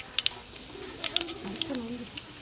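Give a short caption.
Cumin seeds and urad dal frying in a little oil in a black iron kadai, sizzling with frequent sharp pops and crackles.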